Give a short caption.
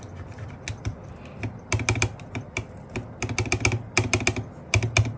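Typing test on a Filco Minila R mechanical keyboard with Glorious Panda tactile switches and freshly greased Costa stabilizers; most switches are bare, with caps only on the long keys.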